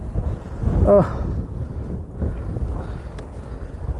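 Wind buffeting the microphone, a steady low rumble, with a short 'uh' from a man about a second in.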